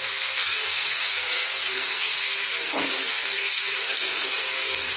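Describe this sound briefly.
Freshly added potatoes, peas and onion sizzling in hot oil in a kadhai, a steady loud hiss.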